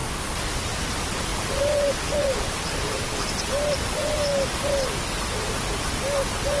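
A pigeon cooing: low hollow notes in repeated phrases, each a short coo, a longer held coo and a falling coo, starting a couple of seconds in.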